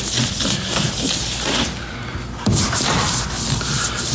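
Soft rustling and rubbing of a photomural wallpaper panel being handled and worked against the wall, in short irregular strokes with one firmer stroke a little over halfway through.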